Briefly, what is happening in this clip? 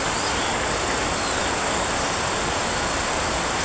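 Grey-streaked flycatcher giving faint, thin, high notes now and then, over a steady high-pitched insect drone and a constant background hiss.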